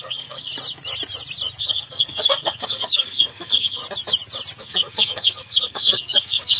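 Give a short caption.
A brood of young chicks peeping continuously and noisily, many short, high, falling cheeps overlapping, as they feed excitedly on black soldier fly larvae. Scattered light taps and rustles come from pecking in the straw.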